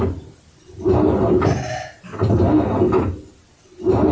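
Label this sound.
washing machine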